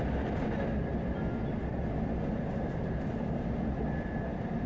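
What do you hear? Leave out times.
Running noise heard inside an N700S Shinkansen car at speed: a steady rumble of the train on the rails with a faint high whine.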